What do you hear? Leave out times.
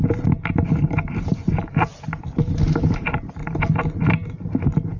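Handling noise from an action camera worn against an airsoft player's vest and rifle as he moves: a steady rumble with irregular knocks, scrapes and rustles of gear and clothing against the microphone.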